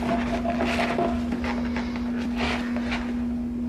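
Soft rustling and handling of a leather catcher's mitt as it is set on a stand and a small tin is put down on the mat, with a sharp click about a second in, over a steady low hum.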